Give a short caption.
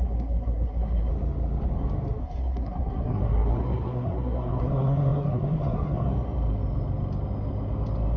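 Cabin sound of a 2005 MAN NL263 Lion's City city bus under way: its MAN D2866 straight-six diesel engine and Voith Diwa automatic gearbox run steadily, mixed with road noise.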